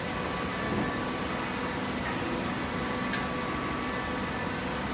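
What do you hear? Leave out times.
TCM horizontal hydraulic baler running.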